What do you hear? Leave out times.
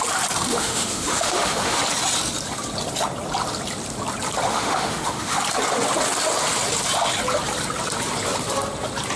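Shallow muddy pond water trickling and splashing in irregular surges as a person wades and sweeps a hand net through it.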